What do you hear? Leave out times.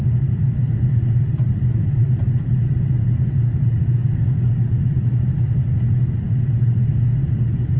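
Steady jet airliner cabin noise in cruise flight: a loud, even low drone from the engines and airflow, heard from inside the cabin, with a faint steady high whine above it.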